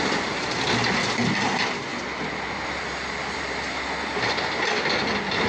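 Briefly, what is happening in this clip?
JCB JS200 tracked excavator's diesel engine running steadily under load.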